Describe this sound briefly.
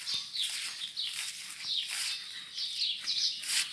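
Songbirds chirping and singing, a dense, continuous run of short high chirps from several birds, with a few sharp clicks between them.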